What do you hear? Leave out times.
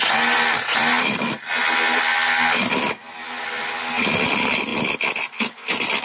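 Cordless rotary hammer in hammer-only mode, its chisel bit hammering rapidly against a seized rear brake drum to drive it off the hub.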